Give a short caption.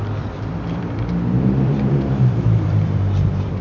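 Low hum of city road traffic.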